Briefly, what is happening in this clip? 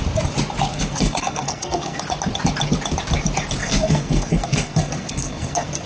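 Small children growling and roaring as pretend tigers and lions, over short clicks and knocks on a tiled floor.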